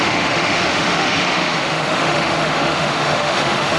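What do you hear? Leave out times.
Jet engines of a taxiing easyJet Airbus A320-family airliner at low taxi power: a steady, loud rushing whine with no breaks.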